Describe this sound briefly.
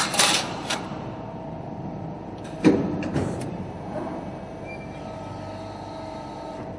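Hydraulic upstroke press brake running with a steady hum, with sharp metallic clicks and clanks from the steel sheet being handled and bent.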